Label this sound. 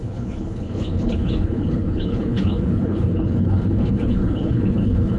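chick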